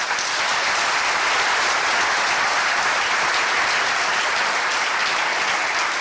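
Large indoor audience applauding, a steady dense sound of many people clapping.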